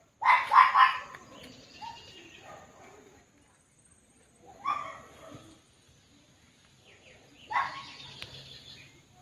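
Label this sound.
dog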